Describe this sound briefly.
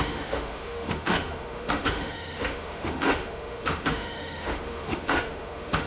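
Hydraulic forging press running with a steady motor hum while it squeezes a red-hot steel billet.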